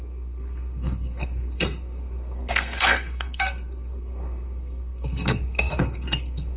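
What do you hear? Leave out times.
Metal spoon clinking and scraping against a glass jar while oily amla pickle is spooned and packed into it: irregular short clinks and scrapes spread through the whole stretch.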